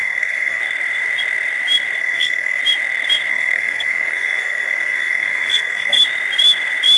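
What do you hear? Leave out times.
Night chorus at a waterhole.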